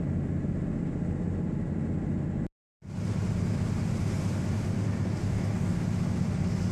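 A ferry's engine running with a steady low drone, with wind and rushing water on the microphone. The sound cuts out briefly about two and a half seconds in, then carries on the same.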